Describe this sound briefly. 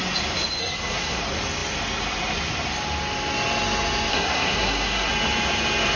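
Metal lathe running: a steady machine hum with thin, steady whining tones, and two short knocks.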